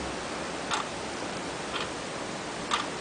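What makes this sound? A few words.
ticking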